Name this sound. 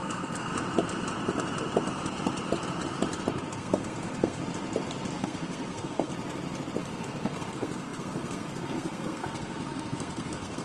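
go-kart engine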